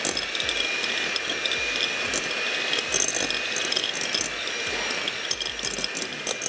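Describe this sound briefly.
Electric mixer running steadily, beating butter in a bowl: a steady high motor whine over a churning hiss, with irregular sharp clicks.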